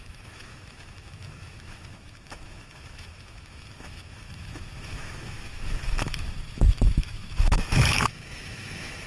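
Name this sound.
windsurf board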